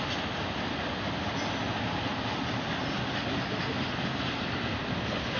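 Union Pacific freight train's stacked intermodal container cars rolling across a bridge, a steady rumble of wheels on rail, mixed with highway traffic passing in front.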